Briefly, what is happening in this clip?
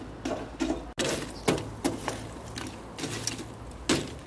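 Long metal tongs poking and spreading glowing charcoal in a rusty steel mangal grill: a run of sharp clinks and knocks as charcoal lumps shift and knock together and the tongs strike the metal.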